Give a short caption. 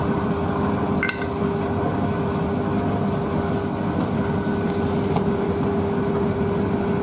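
Blomberg WNF9448 front-loading washing machine draining, its drain pump humming steadily under the noise of the drum turning the load to spread it for the spin. A bulky dog blanket is keeping the load from balancing.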